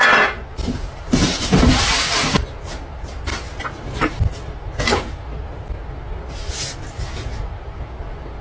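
Handling noise as a full-face motorcycle helmet is lifted out of a cardboard box and slid out of its cloth helmet bag: a sharp knock at the start, a louder rustling scrape about one and a half seconds in, then scattered light taps and rustles.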